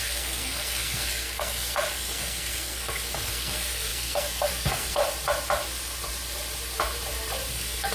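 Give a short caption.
Ground beef sizzling in a pot as a wooden spoon breaks it up and stirs it, with a steady hiss of frying.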